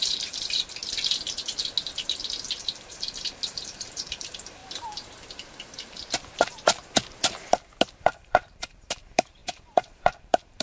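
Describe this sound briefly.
Wooden pestle pounding in a clay mortar.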